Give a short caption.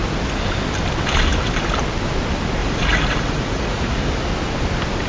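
Water splashing as a hooked bass thrashes at the surface beside a kayak and is grabbed by hand. A series of short splashes.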